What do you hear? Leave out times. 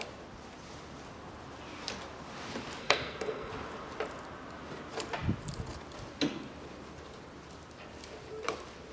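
Wires and connectors of a car's wiring harness being handled.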